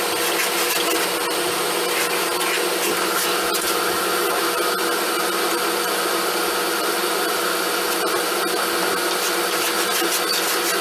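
Steady machine noise with a faint constant hum, with a few light clicks and scrapes of hand tools on wood near the end.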